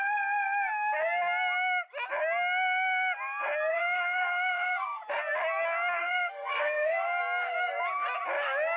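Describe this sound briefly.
Huskies howling.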